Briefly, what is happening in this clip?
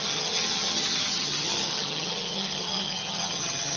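Demolition derby cars' engines revving hard, several at once, their pitch rising and falling over and over as the cars ram each other.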